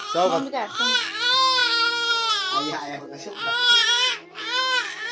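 Infant crying in loud, high, arching wails, one long wail about a second in, then shorter sobs near the end.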